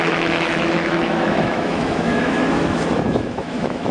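Low-flying aircraft passing overhead: a loud, steady engine drone that dies away near the end.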